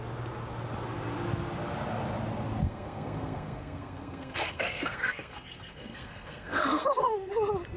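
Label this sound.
cat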